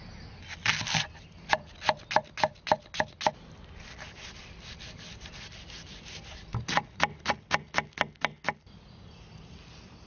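Chef's knife chopping an onion on a bamboo cutting board, dicing it fine. A short scrape about half a second in, then two runs of quick knife strikes on the wood, about four or five a second, with a pause of a few seconds between them.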